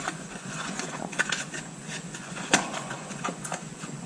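A small cardboard parts box being handled and turned over, giving a few sharp knocks and clicks, the loudest a little under three seconds in.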